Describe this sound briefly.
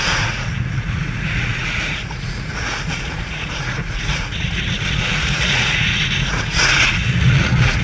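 Snow scraping and hissing under a board as it slides and carves down a groomed slope, swelling and fading with the turns, over a steady wind rumble on the camera's microphone.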